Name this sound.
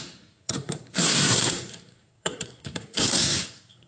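impact driver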